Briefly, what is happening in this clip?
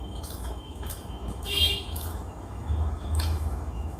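Close-miked eating: wet chewing and lip smacks, with fingers squishing and mixing rice and dal on a steel plate.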